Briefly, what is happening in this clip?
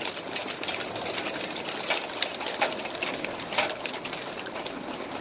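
Heavy thunderstorm rain pouring steadily onto a deck and lawn.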